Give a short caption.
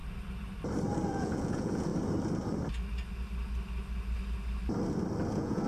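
Rescue boat's engine running under way, with wind and water rushing past.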